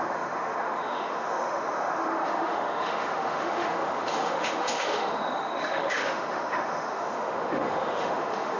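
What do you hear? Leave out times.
Steady background hum of a room.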